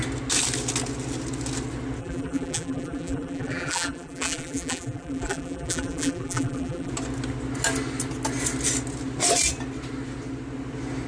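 Stainless steel canteen and its nesting cup being handled and unwrapped: paper wrapping rustling, light metal clinks and a small chain jingling, with louder knocks about four seconds in and near the end.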